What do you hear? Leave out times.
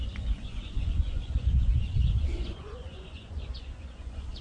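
Broiler chicks in a brooder peeping as a flock.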